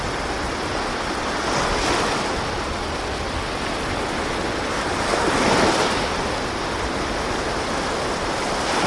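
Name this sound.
ocean waves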